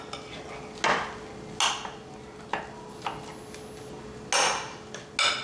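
Metal spoon clinking against glass dishes as a creamy topping is scooped and spread. The clinks come at irregular intervals, four of them sharp and loud and several softer, over a faint steady hum.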